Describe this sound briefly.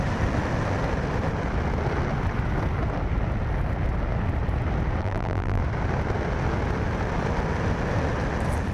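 Wind rushing over the microphone of a small on-board keychain camera strapped to a gliding Dream-Flight Alula, an unpowered RC flying wing. It is a loud, steady rumble with a faint high whistle that wavers slightly.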